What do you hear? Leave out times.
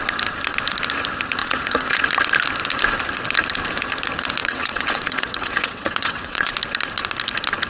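Raindrops striking the housing of a motorcycle-mounted camera while riding in rain.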